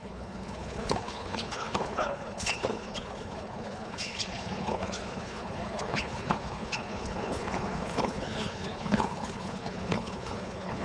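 Tennis rackets striking the ball and the ball bouncing on a hard court, sharp pops about once a second, over a steady murmur of a stadium crowd.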